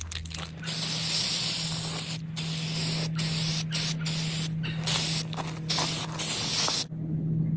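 Aerosol spray paint can (Rust-Oleum 2X) hissing in a run of spray strokes with short breaks between them as paint goes onto a steel frame. The spraying starts just after the beginning and stops about six and a half seconds in.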